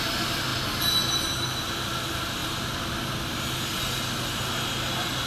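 Steady machinery drone of a fabrication workshop: a low hum under thin high whining tones, with a brief knock about half a second in.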